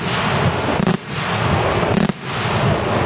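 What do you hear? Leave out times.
Daytime fireworks barrage.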